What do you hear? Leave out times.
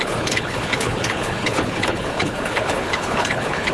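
Steam locomotive running along the track, its driving wheels, coupling rods and valve gear in motion: a steady mechanical rattle thick with sharp clicks and clanks from the running gear and rails.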